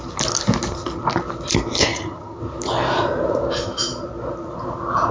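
Eating ramyun noodles close to the microphone: chewing and mouth smacks, with a few sharp clicks of chopsticks against a glass bowl.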